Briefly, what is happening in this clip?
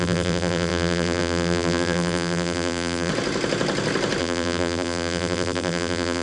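Brother Luminaire computerised embroidery machine stitching steadily, a fast even needle rhythm as it runs the double-line appliqué outline.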